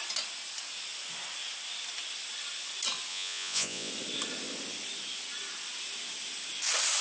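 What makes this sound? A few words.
plastic bag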